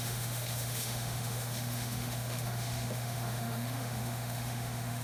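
Red sauce and garlic sizzling gently in oil in a frying pan as they are stirred with a wooden spoon, with faint scraping ticks and one sharp tap near the end, over a steady low hum.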